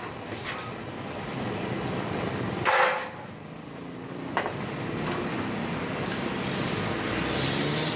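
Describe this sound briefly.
A steady low mechanical rumble, with scattered sharp clicks and knocks from a metal car radiator being handled.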